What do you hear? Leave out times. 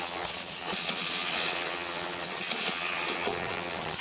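Automatic bag-packing machines running: a steady hiss with frequent, irregular clicks and knocks from the mechanism.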